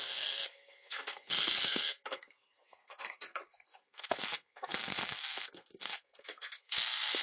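MIG welder arc crackling in about five short bursts of half a second to a second each, as plug welds are laid through a new steel floor pan into the Beetle's body with the welder turned up hot.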